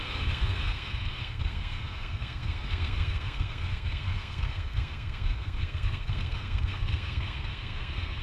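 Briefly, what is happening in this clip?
Wind rush buffeting the microphone of a camera riding on a moving Yamaha NMAX scooter: a steady low rumble under a hiss that swells and eases.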